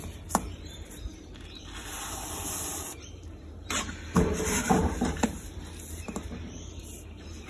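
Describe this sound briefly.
A plastic measuring cup scooping granulated sugar from a glass jar and tipping it into a pot of hot tea, with a few light knocks and soft rustling hiss as the sugar goes in.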